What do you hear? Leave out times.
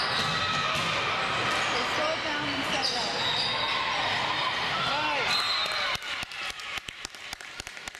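Indoor volleyball rally in an echoing gym: many voices calling and chattering.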